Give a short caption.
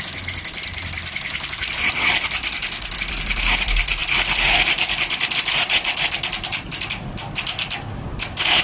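A rail of six BMW M54 fuel injectors firing water under pressure for a flow-volume test.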